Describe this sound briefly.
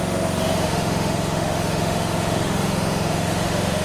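The 15.5 hp Briggs & Stratton engine of a riding lawn tractor, running steadily on its newly fitted carburetor.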